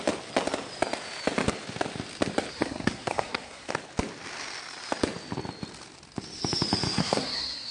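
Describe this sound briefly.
Fireworks going off in a rapid, dense string of bangs and crackles. Several high whistles fall in pitch through it.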